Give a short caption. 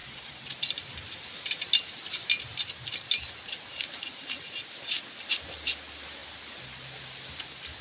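Knife blade scraping along a large barracuda's skin, a crackle of quick sharp clicks in runs of strokes as the scales are scraped off.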